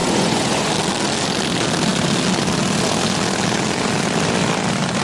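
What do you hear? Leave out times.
A pack of alcohol-burning dirt-track racing kart engines at high revs, a steady drone of many small engines together.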